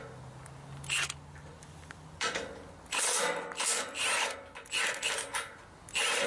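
Cordless electric impact wrench hammering off a bolt in several short bursts.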